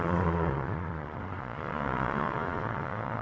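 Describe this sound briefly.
Road traffic passing on the street.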